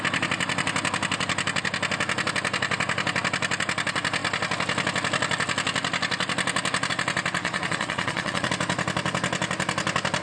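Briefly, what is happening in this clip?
Antique John Deere tractor engine working steadily under load, pulling a weight transfer sled.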